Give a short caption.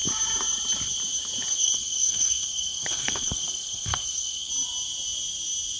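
Steady, high-pitched chorus of tropical rainforest insects, with irregular footsteps on the forest floor.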